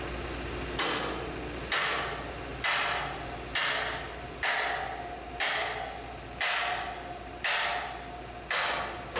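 Hammer blows on a large steel pin in a Ferris wheel spoke joint, driving it in. There are about ten strikes at roughly one a second, starting about a second in, each with a short metallic ring.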